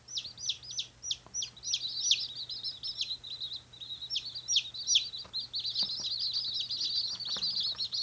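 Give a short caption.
Day-old White Australorp chicks peeping: many short, high, falling chirps overlapping in a busy chorus, with a few brief lulls.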